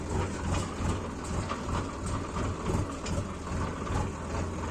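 Sonalika Sikandar 39 tractor's diesel engine running steadily, heard up close from the driver's seat.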